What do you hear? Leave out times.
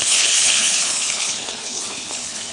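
Beef steak sizzling in a hot pan.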